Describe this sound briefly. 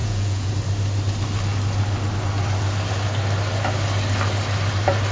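Onions frying in mustard oil, a steady sizzle, as tomato paste is added and stirred in with a wooden spatula.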